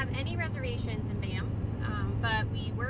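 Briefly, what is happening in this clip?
A woman talking over the steady low drone of engine and road noise inside the cab of a moving truck.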